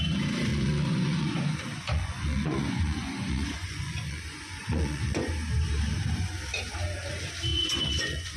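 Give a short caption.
A dosa cooking on a large iron tawa over gas burners: faint sizzling over a strong low rumble, with a few sharp clicks.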